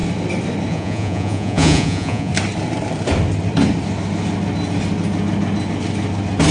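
Automatic vertical pouch packing machine running with a steady low hum. Two louder sharp strokes come about five seconds apart, with a few lighter knocks of its mechanism between them.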